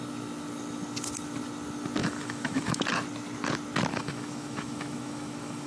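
A cluster of close crackling, crunching clicks for about three seconds, starting about a second in, over a faint steady hum.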